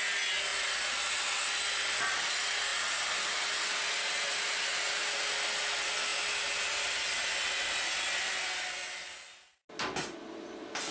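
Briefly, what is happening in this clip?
Electric arc welding on a steel drum.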